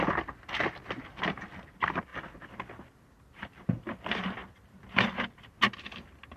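Irregular rustling, tapping and light clattering of items being handled, broken by a brief near-silent gap about three seconds in.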